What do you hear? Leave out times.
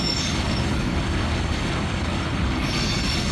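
Freight train of open-top hopper cars rolling past, a steady low rumble of wheels on rail.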